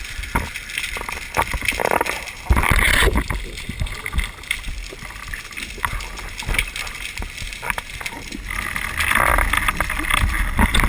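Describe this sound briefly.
Underwater sound picked up through a camera housing as a spearfisher moves along a reef.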